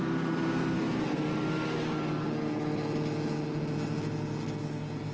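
Snowmobile engine running as the machine passes and pulls away, getting fainter toward the end.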